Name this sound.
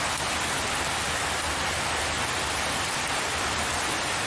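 rain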